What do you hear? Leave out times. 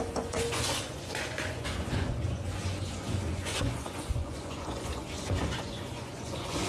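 Steel pots and utensils clinking on a gas stove, with several sharp clinks, while milk tea is made in a steel saucepan.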